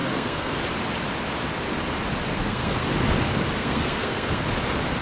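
Sea surf washing against rocks in a steady rush, with wind buffeting the microphone; the surge swells slightly louder about three seconds in.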